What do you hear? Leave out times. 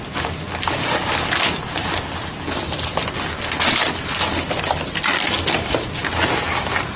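Hook-and-loop (Velcro) straps of a pneumatic anti-shock garment being pulled open and pressed shut as the garment is fastened around the legs and abdomen, with the garment's fabric rustling. A few short ripping sounds stand out.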